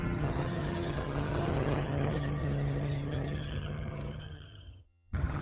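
Car engine revving, its pitch rising and falling, then fading away and stopping about five seconds in.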